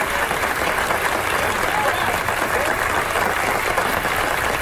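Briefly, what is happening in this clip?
An audience applauding steadily for the whole time, with a few voices calling out over the clapping.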